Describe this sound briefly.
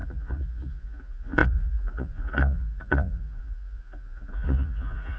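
Footsteps crunching and knocking over rubble and fallen plaster, with low rumbling handling noise from a handheld camera and a faint steady whine.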